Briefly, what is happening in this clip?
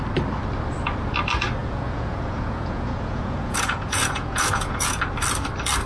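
A few scattered knocks as the outboard's lower unit is pushed into place on the midsection.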